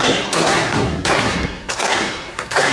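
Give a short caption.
Tap dancing.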